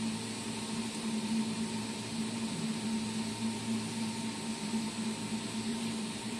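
CNC lathe running with its spindle turning a cylinder tube at about 227 rpm while a boring bar feeds along the bore: a steady machine hum with an even hiss over it.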